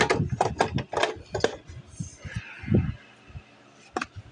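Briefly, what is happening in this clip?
Scattered knocks and clicks of hands working on a scooter's rear wheel and its new brake disc.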